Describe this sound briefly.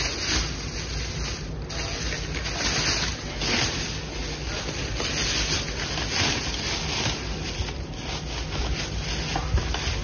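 Shopping bags and product packaging rustling and crinkling in irregular bursts as items are handled close to the microphone.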